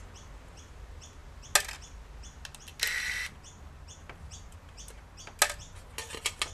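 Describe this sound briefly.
An A-BF electric screwdriver whirring in short runs, about five brief bursts, as it backs screws out of a metal hard-drive caddy. Between the runs come small clicks and clatter of screws and the sheet-metal bracket being handled.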